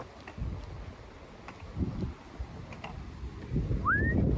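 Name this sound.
wind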